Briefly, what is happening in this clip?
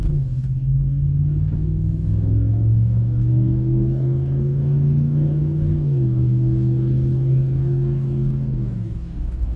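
Exhaust of a 2023 Ram 1500 pickup through its aftermarket MBRP muffler, heard from inside the cab while driving.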